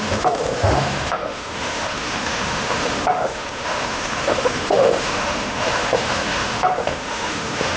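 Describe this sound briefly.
Spaghetti frying in a non-stick wok, tossed and stirred with a spatula: a steady sizzle with scattered scrapes and knocks of the spatula against the pan.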